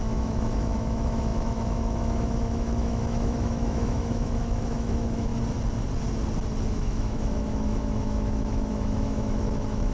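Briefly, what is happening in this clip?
Kawasaki Ninja sport bike engine droning at a steady highway cruise, with wind rushing over the microphone. The engine note sags slightly.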